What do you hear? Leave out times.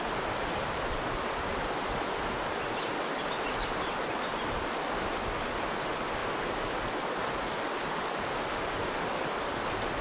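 Creek water running steadily over small rapids, an even rushing noise without a break.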